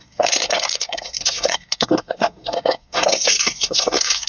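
Clear plastic zip bag of small test-lead adapters crinkling as it is handled, in two spells, with a few sharp clicks between them.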